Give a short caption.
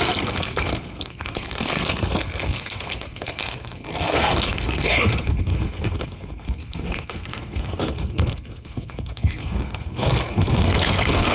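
Clear plastic packaging crinkling and rustling as hands unwrap and handle it.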